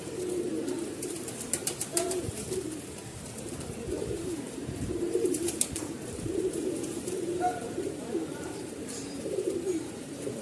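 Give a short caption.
Domestic pigeons cooing continuously, their low coos overlapping into an unbroken murmur.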